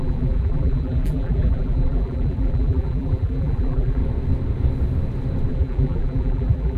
Neihu Line, Taipei City - Compartments in the MRT
from Dazhi station to Zhongshan Junior High School station
Binaural recordings, Please turn up the volume a little
Zoom H4n+ Soundman OKM II